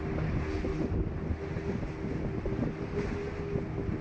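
Motorboat running at speed on a river: a steady engine hum under the rush of water along the hull, with wind buffeting the microphone.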